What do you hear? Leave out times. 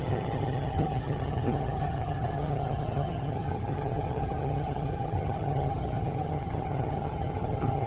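Guangzhou Metro Line 22 train heard from inside the carriage: a steady low running rumble with a faint motor whine as the train slows on its approach to a station.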